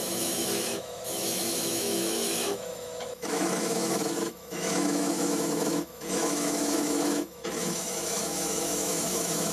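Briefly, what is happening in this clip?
Wood lathe spinning an ash blank while a turning gouge cuts its face: a rough, hissing cut in about eight passes, each broken by a short gap as the tool is lifted, over the lathe's steady hum.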